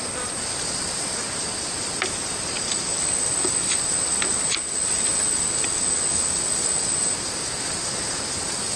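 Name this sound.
insects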